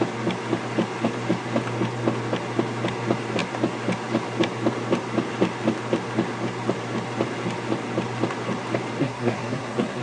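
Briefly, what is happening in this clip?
Vintage KitchenAid direct-drive top-loading washer agitating a sudsy load.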